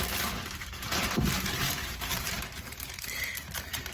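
Plastic polybag crinkling and rustling as a hat is pushed into it, with a single knock about one and a half seconds in.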